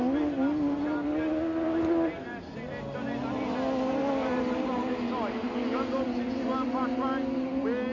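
Autograss saloon race-car engines running hard at high revs as the cars lap a dirt track: a steady droning engine note. It breaks off about two seconds in and comes back a moment later at a slightly lower pitch.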